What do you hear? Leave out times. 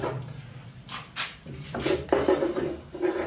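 Hollow chisel mortiser running and plunging its square chisel bit into a block of wood: a steady motor hum under a continuous rasping cut.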